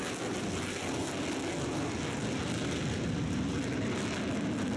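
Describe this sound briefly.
Turbofan engines of a formation of J-10 fighter jets flying overhead: a loud, steady wash of jet noise that swells slightly now and then.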